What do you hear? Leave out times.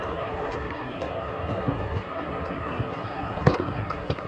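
Metra commuter train running away down the track after passing through the station without stopping, its rumble dying down.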